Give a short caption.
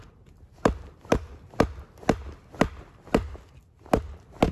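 Batoning.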